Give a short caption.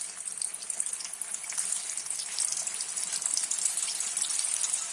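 Boiled bitter gourd (karela) slices frying in hot oil in a kadai: a steady sizzle with many fine crackles.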